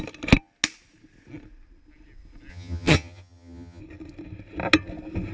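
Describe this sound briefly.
Shotgun blasts during a duck hunt.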